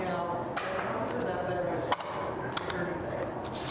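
Background voices talking, with a few light clicks and taps from a deck of playing cards being handled. The sharpest click comes a little over one and a half seconds in.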